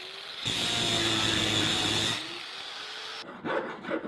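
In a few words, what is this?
angle grinder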